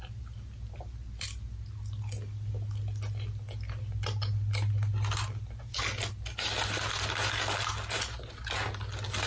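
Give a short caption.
Close-up chewing of a breaded spicy chicken nugget.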